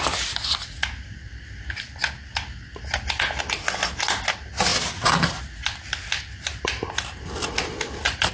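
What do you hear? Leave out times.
Handling noises as the parts of a homemade tire shelter are moved and fitted together by hand: irregular clicks, knocks and rustling, with a few louder knocks spread through.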